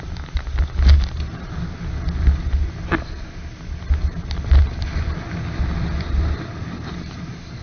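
Wind buffeting the microphone in uneven gusts while riding an electric scooter, with scattered clicks and knocks.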